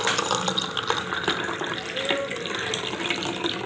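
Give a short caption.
Juice poured in a steady stream from a steel pot into a glass tumbler, splashing into the liquid as the glass fills.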